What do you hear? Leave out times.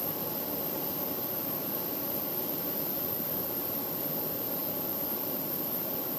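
Airbus A320 jet engines running steadily nearby: a constant rumble with a high, steady whine over it.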